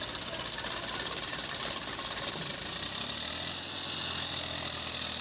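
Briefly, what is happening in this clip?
Diesel engines of a JCB 3DX backhoe loader and an Eicher 480 tractor running steadily, with scattered knocks and clatter of soil and metal.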